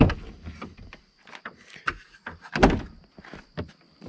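Pickup truck's rear cab door unlatched and pulled open: two loud clunks about two and a half seconds apart, with lighter clicks and rustles between.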